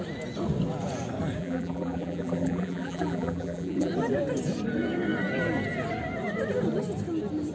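A horse whinnying amid the chatter of men's voices.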